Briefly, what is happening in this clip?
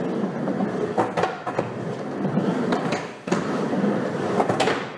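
Skateboard wheels rolling on concrete ramps and a bowl, with frequent sharp clacks and knocks as the board strikes the ramp surface and coping.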